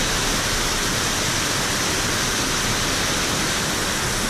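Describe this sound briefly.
Whitewater of a mountain creek rushing down rock cascades, a loud, steady rush of water close to the microphone.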